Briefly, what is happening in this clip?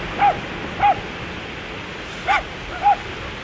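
A dog barking.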